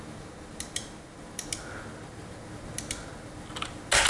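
Computer mouse clicks: several faint clicks, mostly in quick pairs, with a louder pair of clicks near the end.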